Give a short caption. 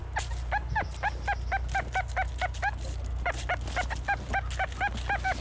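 An animal calling.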